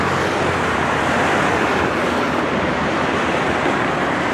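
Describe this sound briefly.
Road traffic: cars and a motorcycle drawing nearer on a multi-lane road over a steady, loud rushing noise.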